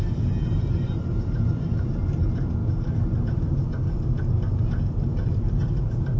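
Steady low road and engine rumble of a car driving, heard inside its cabin, with a few faint ticks.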